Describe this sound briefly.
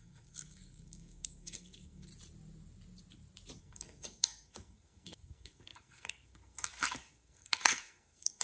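Hands squeezing and kneading soft clay and slime.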